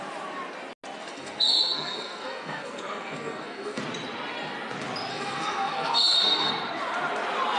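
Basketball game sound in a large gym: a basketball bouncing on the hardwood and crowd chatter, with two short referee whistle blasts, one about one and a half seconds in and one about six seconds in.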